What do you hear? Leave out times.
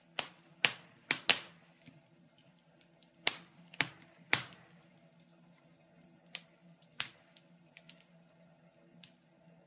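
Wood fire crackling in a stove: irregular sharp pops and snaps, sometimes several close together, over a steady low hum.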